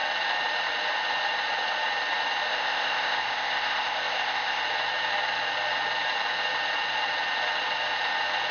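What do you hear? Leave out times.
Milling machine running steadily: an even motor-and-spindle whir with a few constant whining tones.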